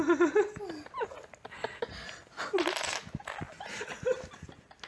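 A tower of wooden Jenga blocks topples, and the blocks clatter down onto the wooden table and floor in a run of short knocks. A person laughs over it, with a louder burst of laughter about three seconds in.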